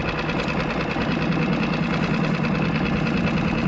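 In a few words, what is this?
outboard motor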